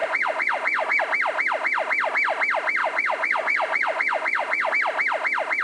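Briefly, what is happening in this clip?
Police car siren on a fast yelp.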